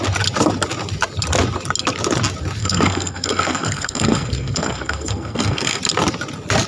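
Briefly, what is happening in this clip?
Footsteps in flip-flops on a bamboo-slat boardwalk, the slats giving off an irregular run of clicks and knocks with every step.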